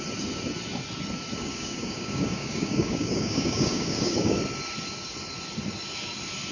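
Sydney S-set double-deck electric suburban train rolling slowly along the platform road, a low rumble of wheels and motors that swells about halfway through and then eases.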